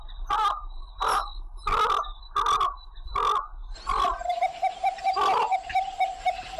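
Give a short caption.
Bird-call lure recording of the belkok sawah.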